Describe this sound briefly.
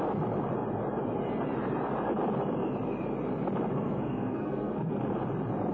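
B-17 bomber engines droning: a loud, steady, unbroken rumble.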